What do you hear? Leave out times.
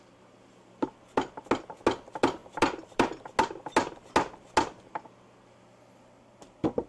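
A hammer striking repeatedly.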